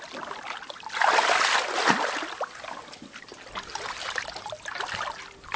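Shallow floodwater splashing and trickling, with a louder splashing burst lasting about a second, starting half a second in.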